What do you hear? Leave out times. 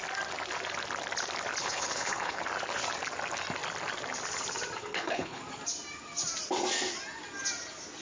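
Curry bubbling and simmering in an iron karahi over a wood fire.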